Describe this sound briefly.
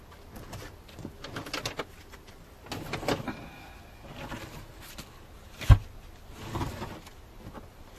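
Loose rocks knocking together and scraping on dirt as they are moved and set in place by gloved hands, with a few sharp knocks.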